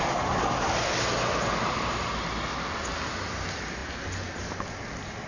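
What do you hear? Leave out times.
A vehicle passes on the wet road over the bridge.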